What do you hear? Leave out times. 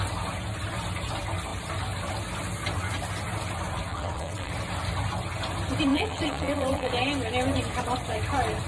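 Water from a handheld shower sprayer running steadily onto a wet cat's coat, a continuous rush of water over a steady low hum.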